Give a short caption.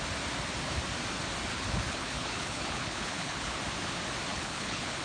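Large waterfall crashing onto rocks close by, a loud, steady rushing noise.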